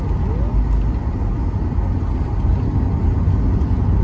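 Steady low rumble inside the cabin of a Boeing 737 MAX 9, from its CFM LEAP-1B engines and airframe.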